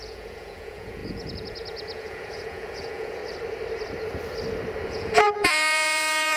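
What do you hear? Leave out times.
Horn of a Softronic Transmontana electric locomotive leading a train of twelve coupled electric locomotives.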